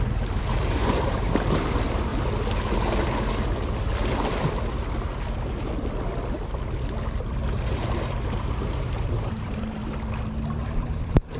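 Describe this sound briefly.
Small sea waves lapping and splashing against shoreline rocks, over a faint steady low hum.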